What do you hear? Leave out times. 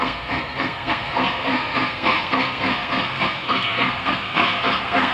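Lionel O gauge Pere Marquette Berkshire model steam locomotive running, its RailSounds steam sound system giving steady rhythmic chuffing with a hiss over it.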